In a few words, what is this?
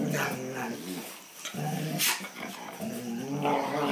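dog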